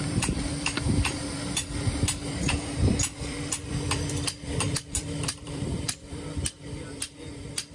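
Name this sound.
hammer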